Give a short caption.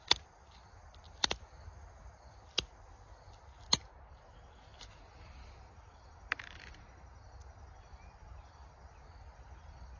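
Pressure flaking flint with a caribou-antler-tipped flaker.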